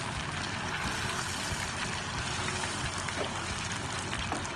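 Cornstarch-coated soft tofu deep-frying in a pot of hot oil: a steady, loud sizzle and bubbling as the pieces start to turn golden. A few light clicks come about midway as a wire spider strainer turns the pieces.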